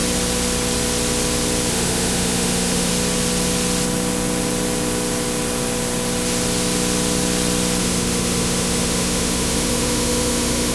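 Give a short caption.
Steady hiss with a low electrical hum, the noise of a blank, unrecorded stretch of videotape.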